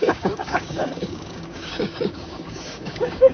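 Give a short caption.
Boat engine running steadily under wind noise.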